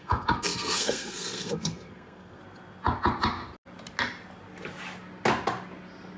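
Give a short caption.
A spatula scraping browned, stuck-on residue off the bottom of a metal pan: two longer stretches of scraping.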